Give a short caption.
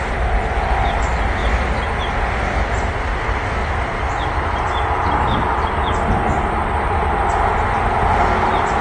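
Outdoor background.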